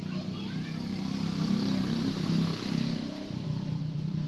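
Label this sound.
vehicle engine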